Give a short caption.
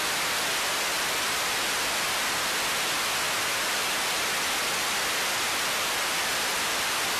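Loud, steady static hiss like white noise, even and unbroken, with no tones, knocks or rhythm in it.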